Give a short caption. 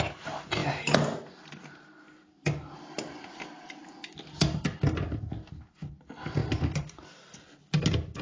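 Irregular metal clicks, knocks and clatter of plumbing tools and fittings being worked on a compression fitting on copper pipe, in several short clusters.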